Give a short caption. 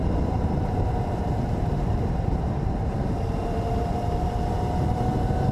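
Motorcycle engine running on the road.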